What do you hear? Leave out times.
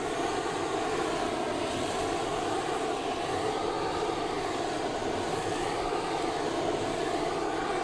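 Butane blowtorch flame burning steadily, a continuous rushing noise.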